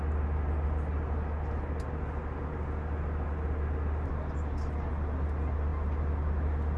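Steady cabin noise of an Airbus A320 in flight: engines and airflow as an even low rumble with a hiss above it, and a couple of faint clicks.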